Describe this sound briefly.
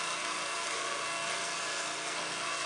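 Small engine of a portable winch running steadily at constant speed.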